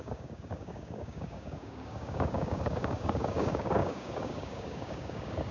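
Wind buffeting the microphone of a moving motorbike, with motorbike engines running underneath; it grows louder about two and a half seconds in.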